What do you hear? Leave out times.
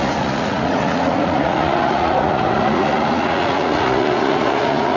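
A pack of vintage modified race cars racing together, several engines at once, their pitch climbing and falling over and over as the cars accelerate and lift through the laps.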